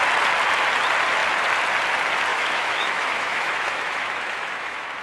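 Crowd applauding, a dense even clatter of clapping that fades out over the last second or two.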